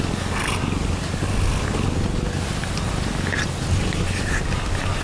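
Domestic cat purring steadily while being brushed with a rubber grooming brush, with a few soft scratchy brush strokes through the fur.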